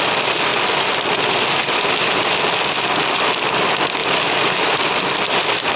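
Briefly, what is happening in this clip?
Heavy rain mixed with hail falling on a car's roof and windscreen, heard from inside the car: a dense, steady hiss with many sharp ticks of hailstones and large drops striking.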